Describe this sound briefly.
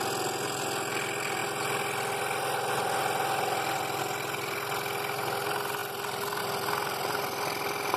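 Scroll saw running at high speed, its blade cutting a tight internal curve in half-inch walnut.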